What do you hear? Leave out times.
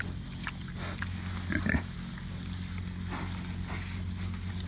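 Pigs eating chard, grunting and chewing, with a handful of short sharp sounds.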